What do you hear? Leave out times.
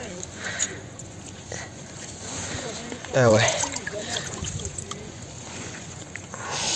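A hooked roach splashing at the surface as it is drawn in to the bank, with light sloshing of water.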